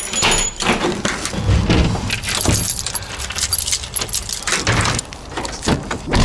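A bunch of keys jangling and clicking in a door's knob lock and deadbolt as they are turned, then a car door handle being pulled, with a loud thump near the end.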